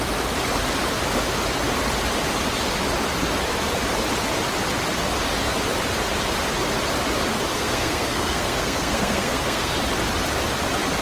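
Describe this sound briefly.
Shallow river running over rocks and small riffles: a steady, even rush of water.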